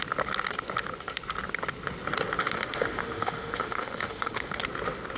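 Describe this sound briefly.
Two trotters' hooves on a wet, puddled paved road, with sharp irregular clicks and splashes over a steady hiss.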